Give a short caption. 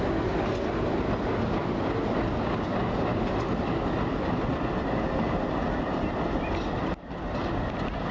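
Indian Railways WDM-2B diesel-electric locomotive running as it hauls the train past.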